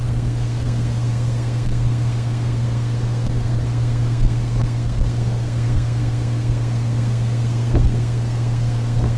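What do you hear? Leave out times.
50 HP Mercury CommandThrust four-stroke outboard running steadily with the boat underway at speed, mixed with wind rush on the microphone. Occasional sharp thumps come as the hull hits the chop.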